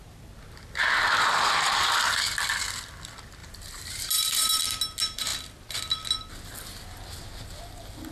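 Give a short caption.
Potting soil being worked into a ribbed ceramic planter by hand.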